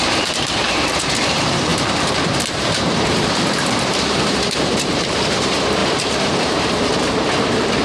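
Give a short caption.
Railway track maintenance machine working the ballast: its engine runs under a dense, steady clatter and hiss of stones and grit.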